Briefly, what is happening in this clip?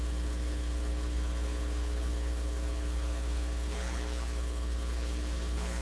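Steady electrical mains hum with a stack of steady overtones, picked up on the chamber's audio feed while no microphone is in use.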